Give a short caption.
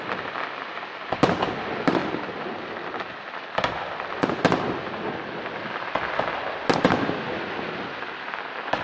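Aerial firework shells bursting one after another.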